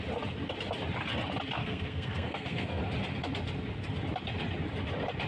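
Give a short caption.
Diesel locomotive under way: a loud, steady rumble of wheels on rail with a clickety-clack of rail joints.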